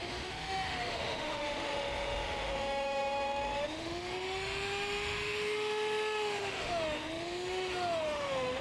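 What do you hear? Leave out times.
Hand-held electric die grinder cutting a groove into a block of ice.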